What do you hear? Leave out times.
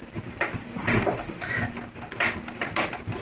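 Seized presser bar of a hand sewing machine being twisted back and forth with a steel handle clamped onto it: irregular metal scrapes, creaks and clicks as the tight bar is worked loose and up out of its bracket.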